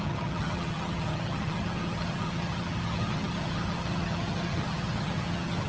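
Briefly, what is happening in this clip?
Fire engine diesel engines running steadily at the scene.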